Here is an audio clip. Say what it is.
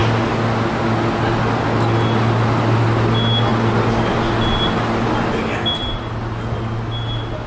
Ambience at a train station